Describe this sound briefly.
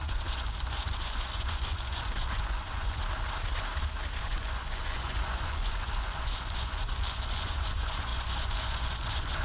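Motorcycle riding at steady cruising speed: wind buffeting the microphone in a heavy low rumble over the engine and road noise.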